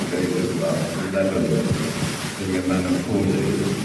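A man talking from the stage through a hall PA, muffled and hard to make out, over a steady background hiss of an old audience tape.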